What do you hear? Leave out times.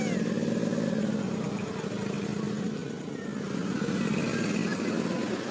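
A motor vehicle engine running steadily nearby.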